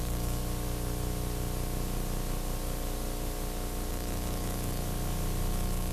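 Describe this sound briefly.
Steady electrical hum under an even hiss: the background noise of a recording that has been copied over several generations of VHS tape. No clicks from the screwdriver work stand out.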